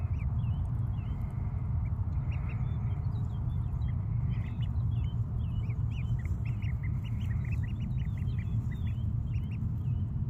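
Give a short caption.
Ducklings and young chicks peeping.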